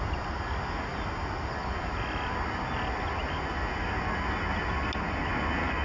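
Airbus A319 jet engines at takeoff thrust, a steady rumble and hiss that slowly grows louder as the airliner rolls down the runway and rotates. A single sharp click about five seconds in.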